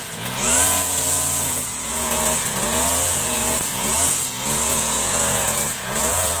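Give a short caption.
Brush cutter's small petrol engine running hard while mowing grass, its pitch rising and falling as the throttle is worked through each swing.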